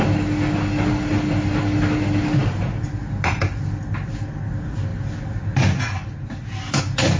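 Kitchen clatter: a plastic ladle scooping cherry tomatoes out of a cooking pot and knocking against the pot and plate, followed by several sharp knocks and clunks, the loudest about five and a half seconds in. A steady hum runs underneath and stops about two and a half seconds in.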